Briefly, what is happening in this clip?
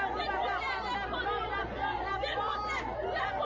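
A crowd of many voices talking and shouting over one another without a break.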